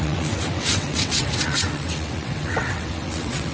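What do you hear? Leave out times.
Kitchen knife scraping and trimming a peeled raw banana by hand.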